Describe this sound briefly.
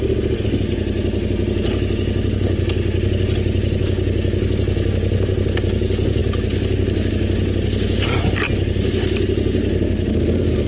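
Yamaha Ténéré 700's parallel-twin engine running steadily under way.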